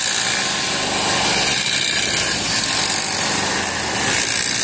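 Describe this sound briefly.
A corded electric power tool, fed from a portable generator, running in long stretches during fence installation, over passing street traffic.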